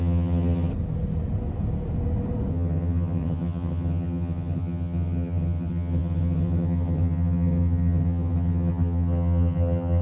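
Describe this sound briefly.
Sunrise Seto sleeper train running, heard from inside the carriage: a steady rumble of wheels on rail with a faint steady hum.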